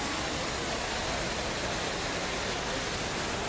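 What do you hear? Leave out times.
Steady rushing of water falling down the walls of the 9/11 Memorial reflecting pools: an even, unbroken roar of cascading water.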